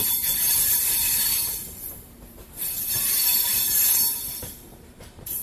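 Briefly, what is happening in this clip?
Passenger train running on the rails, with bouts of high-pitched metallic wheel squeal over a steady rumble.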